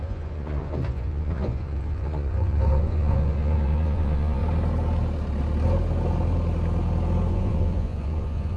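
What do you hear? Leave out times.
Diesel engine of a JCB 3DX backhoe loader running as it drives.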